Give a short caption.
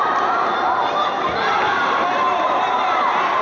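Spectators and ringside supporters shouting and cheering during a kickboxing bout, many voices calling out over each other at once.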